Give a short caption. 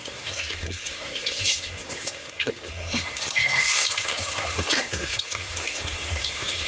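Pakora batter frying in hot oil in an aluminium kadhai: a steady sizzle with many small crackles as pieces are dropped in.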